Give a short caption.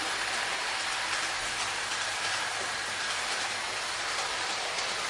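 Märklin HO model trains running on metal track.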